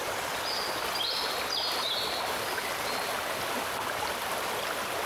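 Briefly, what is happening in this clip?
Steady rush of flowing shallow water, with short high chirps now and then.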